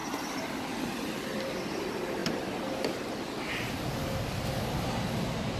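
Mercedes-Benz C63 AMG 507 Edition's 6.2-litre V8 idling, a steady low rumble that grows a little louder from about three and a half seconds in. Two sharp clicks sound near the middle.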